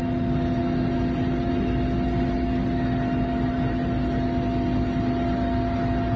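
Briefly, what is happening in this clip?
Helicopter in flight heard from inside the cabin: a steady engine and rotor drone with several constant tones over a rushing noise.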